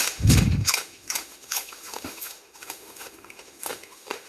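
Alaskan Malamute crunching and chewing a snack, with a dull thump and loud crunches in the first second, then fainter, irregular crunches.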